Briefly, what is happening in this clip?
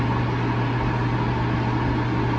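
Steady, unchanging mechanical hum with a low drone and a fainter higher tone over a soft hiss.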